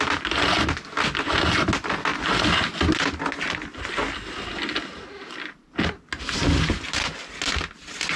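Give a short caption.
Handling noise from a homemade retractable cord reel built from a vacuum cleaner's cable reel in a PVC pipe drum: the rubber power cord is pulled out and fed back in, rustling and sliding, with irregular clicks and knocks of the plug and drum on a wooden bench.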